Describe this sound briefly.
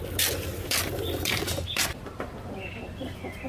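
Dry dead vine stems crackling and snapping as they are pulled out of a wire fan guard.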